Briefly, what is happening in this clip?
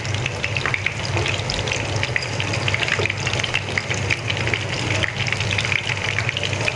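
Battered small shrimp fritters frying in hot oil in a pan.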